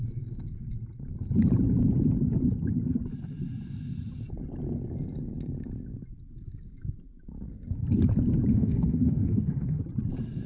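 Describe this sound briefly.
A scuba diver breathing underwater through a regulator, about four breath cycles.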